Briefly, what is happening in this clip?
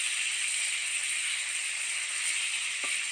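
Kokila fish frying in hot oil in an iron kadai.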